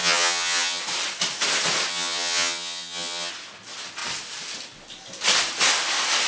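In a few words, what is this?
wrapping material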